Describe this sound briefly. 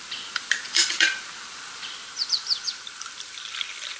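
Steel vacuum flask being opened and poured.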